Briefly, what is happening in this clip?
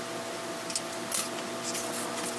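Scattered small clicks and taps at irregular intervals from hands handling small parts and tools, over a faint steady hum.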